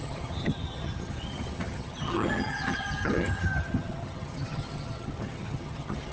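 A rooster crows once, starting about two seconds in and lasting over a second, over a couple of soft knocks of a knife cutting dough on a wooden board.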